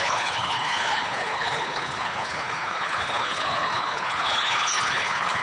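Busy volleyball gym: volleyballs bouncing on the hard court floor under a steady wash of overlapping voices.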